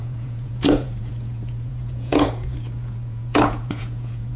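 Glossy slime pressed and poked by fingers, giving five short, sharp pops, roughly a second or so apart, as air pockets are squeezed out. A faint steady low hum runs underneath.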